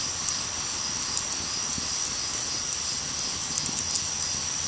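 A steady high chorus of crickets, with a few faint crackles from the wood fire in the fire pit.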